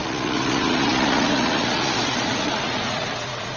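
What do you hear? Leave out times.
Mahindra 275 DI TU XP tractor's three-cylinder diesel engine running under load while puddling a flooded paddy field.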